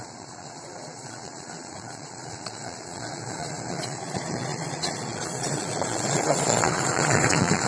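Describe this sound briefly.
ChME3 diesel shunting locomotive running as it approaches and passes.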